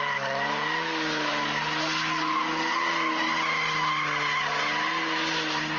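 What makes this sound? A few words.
car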